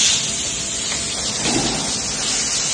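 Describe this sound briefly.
PrimeWeld Cut60 plasma cutter cutting steel plate at 60 amps, a loud, steady hiss of the arc and compressed air.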